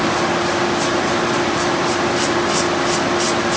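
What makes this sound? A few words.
paintbrush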